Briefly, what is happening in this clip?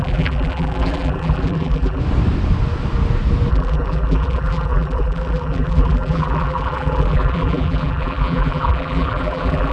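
Wind rushing over the microphone as a mountain bike rolls fast downhill on asphalt.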